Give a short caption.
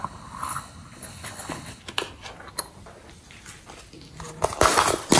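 Plastic toy capsules being handled and opened, with sequins and glitter shaken out of them: a series of short rustles, rattles and clicks.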